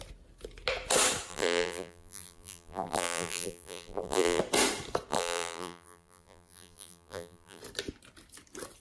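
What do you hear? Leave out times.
Sticky clicks and small wet pops of glittery green slime being squeezed out of a soft plastic bottle and handled.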